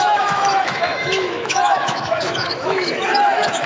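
Court sound of a college basketball game in an arena: a basketball dribbled on the hardwood floor, with short sneaker squeaks and voices over a steady crowd background.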